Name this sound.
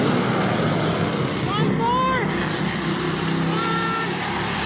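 race cars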